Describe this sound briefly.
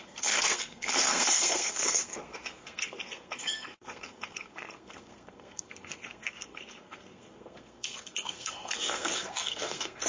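Close-miked chewing and wet mouth smacking of soft soy-braised pork back ribs, coming in bursts.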